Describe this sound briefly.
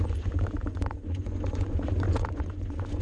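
Mountain bike descending a steep dirt singletrack at speed: a continuous low rumble from wind and the ride on the microphone, with frequent rattling knocks from the bike over rough ground.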